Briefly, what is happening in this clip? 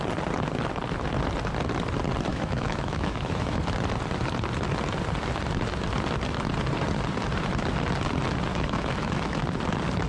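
Steady rain, with many separate drops striking close to the microphone.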